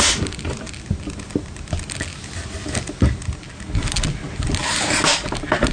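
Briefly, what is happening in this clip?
Handling noise as a video camera is moved and set up: irregular knocks, clicks and rustles, about a dozen of them, spaced unevenly.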